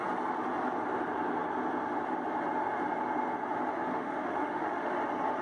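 GE 15 kg top-loading washing machine spinning its basket: a steady mechanical running noise with a constant whine held at one pitch.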